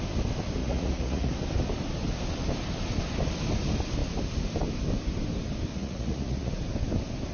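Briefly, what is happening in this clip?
Rough, wind-driven surf breaking and washing up a sandy beach, with strong wind buffeting the microphone in a steady low rumble.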